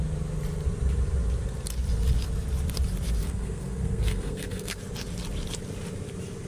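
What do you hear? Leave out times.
A knife cutting through raw fish flesh and along the bones, clicking and scraping on a wooden chopping block in an irregular scatter of short sharp ticks, over a steady low rumble.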